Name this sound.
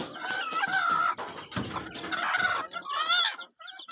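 chicken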